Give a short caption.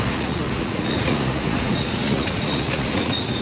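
Steady engine and road noise inside the cab of a large vehicle driving along a highway, with light rattles and ticks from the body.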